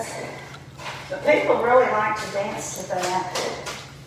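Indistinct speech: a voice talking in short, low phrases that are too unclear to make out as words.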